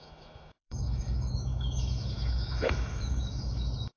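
A single sharp click of a seven iron striking a golf ball cleanly, ball then turf, about three seconds in; the shot is called "bang on". Birds chirp and a low steady rumble runs behind it.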